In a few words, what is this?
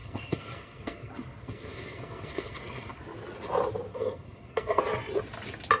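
spoon and pot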